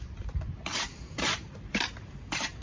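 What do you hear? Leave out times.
Steel bricklaying trowel scraping wet mortar against a concrete block.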